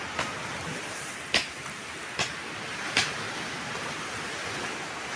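Steady wash of surf breaking on a pebble beach. Four short, sharp clicks come in the first three seconds or so, the second and fourth the loudest.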